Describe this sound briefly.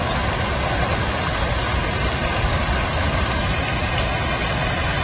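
Steady outdoor background noise: an even hiss over a low rumble, with no distinct sounds standing out.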